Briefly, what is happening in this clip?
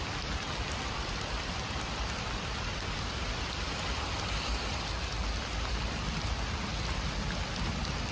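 Heavy rain falling in a forest, with many separate drops ticking close by over a steady hiss.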